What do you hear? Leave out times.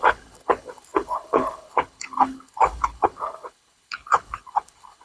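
Close-up eating sounds: a person chewing with wet mouth smacks and clicks.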